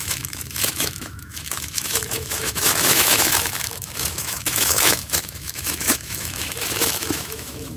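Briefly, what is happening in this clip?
Plastic bag crinkling and tearing as gloved hands unwrap a small metal part.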